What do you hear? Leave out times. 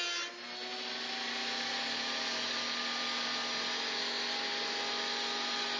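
Router running steadily in a router table with a 3/4-inch straight bit, over the steady rush of a dust collector.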